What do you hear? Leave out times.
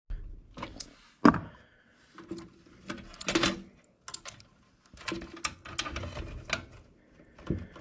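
Metal clinks, knocks and rattles of a wrench and hardware against a blower motor's mounting bracket inside a sheet-metal blower housing, mixed with scattered clicks and rustling as wires are handled.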